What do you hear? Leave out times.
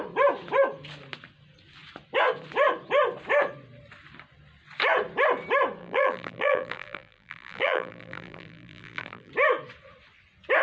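A dog barking in quick runs of several barks each, with short pauses between the runs.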